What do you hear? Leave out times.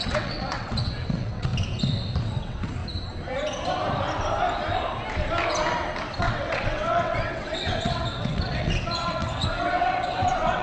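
Basketball dribbling and bouncing on a hardwood gym floor, among players' and spectators' voices and shouts that carry through the reverberant gymnasium.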